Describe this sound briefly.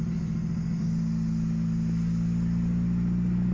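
Chevrolet Kadett's four-cylinder engine running through a straight-pipe exhaust with no mufflers, a steady low drone heard from inside the cabin while driving.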